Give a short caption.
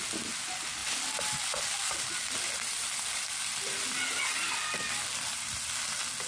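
Rice sizzling steadily as it stir-fries in a frying pan, turned and scraped with a wooden spatula, with scattered sharp taps of the spatula against the pan.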